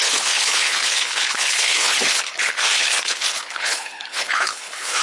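Crinkling and rustling of something being handled, loudest in the first three seconds and then quieter.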